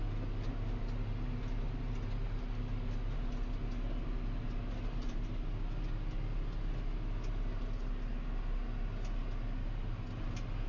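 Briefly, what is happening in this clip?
Combine harvester running at working speed, its engine and threshing machinery making a steady low drone with scattered small ticks.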